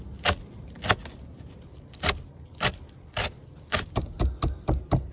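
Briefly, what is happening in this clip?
A large kitchen knife chopping fresh coriander leaves on a cutting board, each stroke a sharp knock of the blade against the board.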